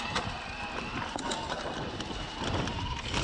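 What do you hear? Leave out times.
A few faint clicks and knocks.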